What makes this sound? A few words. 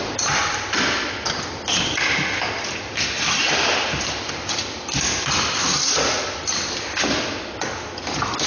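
knife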